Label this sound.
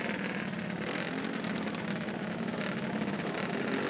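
mini bike engine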